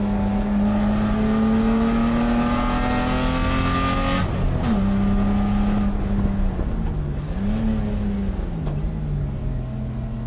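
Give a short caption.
BMW E30 race car engine at racing speed.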